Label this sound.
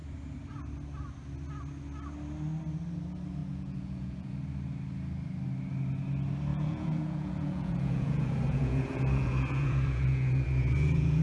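sports car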